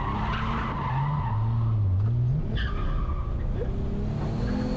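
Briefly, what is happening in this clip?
Car engine heard from inside the cabin while driving: the engine note dips.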